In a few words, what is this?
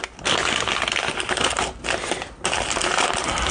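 plastic bag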